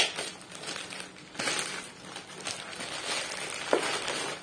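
Plastic courier pouch crinkling and rustling as it is handled and pulled open by hand, with a sharp loud crackle just after the start.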